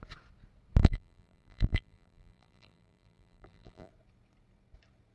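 Sharp clicks and knocks from lug nuts being handled by hand at a car wheel's hub: one loud knock about half a second in, a quick double knock about a second later, then a few faint ticks.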